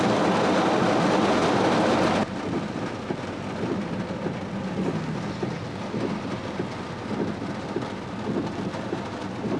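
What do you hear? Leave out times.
Heavy rain drumming on a car's roof and windshield, heard from inside the car, over a low steady hum.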